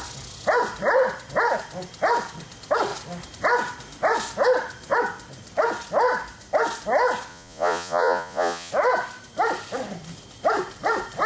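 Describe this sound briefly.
Doberman barking at a spraying lawn sprinkler.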